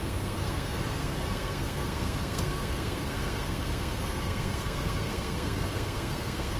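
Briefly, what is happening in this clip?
Steady background noise: a low rumble under an even hiss, with no distinct events.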